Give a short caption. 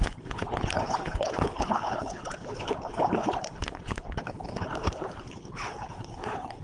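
Water sloshing and gurgling against a small boat's hull, with irregular sharp clicks and knocks throughout.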